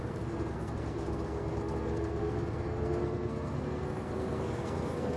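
Route bus under way, heard from inside the cabin: a steady engine and road rumble with a faint whine that rises slightly in pitch.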